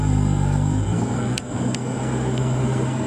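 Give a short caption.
A motor engine running close by.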